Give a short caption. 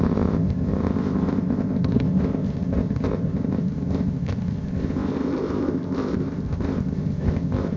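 ATV engine running hard at full throttle down a grass drag lane, heard from on board.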